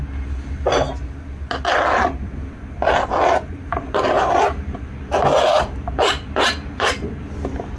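Knife blade scraping diced avocado off a plastic cutting board into a salad bowl: about ten short scrapes at irregular intervals.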